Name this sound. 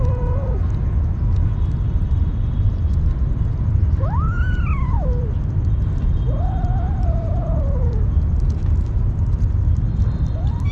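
kitten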